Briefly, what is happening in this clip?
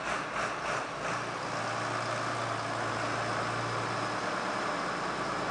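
Massey Ferguson 3690 tractor's diesel engine running in repeated surges that come faster and faster.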